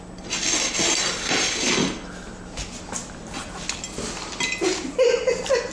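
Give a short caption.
Labrador retriever eating a birthday cupcake off a ceramic plate on the floor.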